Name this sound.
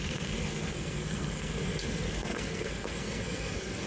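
boot stamps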